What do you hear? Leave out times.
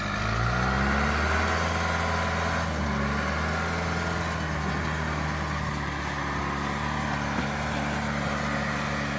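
John Deere 410B backhoe loader's diesel engine idling steadily.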